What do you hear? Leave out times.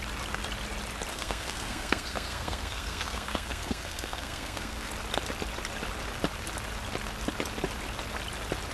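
Steady rain falling on a fishing umbrella canopy and the lake surface, with many scattered, sharper drips tapping at irregular moments.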